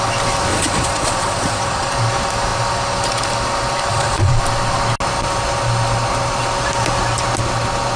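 Small clicks and taps of metal tweezers handling tiny parts on a phone's screen assembly, over a steady low background hum. A louder bump comes about four seconds in.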